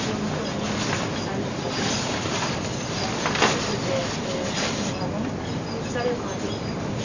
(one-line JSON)
{"title": "Martin Buber St, Jerusalem - Library At Bezalel Academy of Arts and Design", "date": "2019-03-25 10:35:00", "description": "Library At Bezalel Academy of Arts and Design.", "latitude": "31.79", "longitude": "35.25", "altitude": "811", "timezone": "Asia/Jerusalem"}